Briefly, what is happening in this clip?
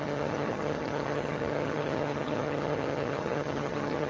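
Steady diesel engine drone of a passing river ship, a low hum made of several steady tones over a rushing haze.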